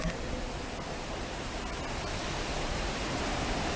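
Steady low hiss and rumble of background noise picked up by a handheld microphone, with a short knock at the very start.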